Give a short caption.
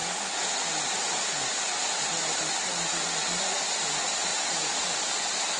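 Steady rushing hiss of heavy rain and running floodwater, with a faint muffled voice underneath.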